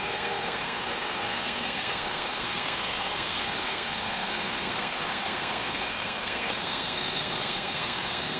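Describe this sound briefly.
Homemade wide-cut bandsaw mill running, its band blade sawing lengthwise through a red oak crotch log, with the mill's motor drone under a steady, loud cutting noise.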